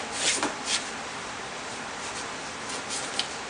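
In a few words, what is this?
cat scratching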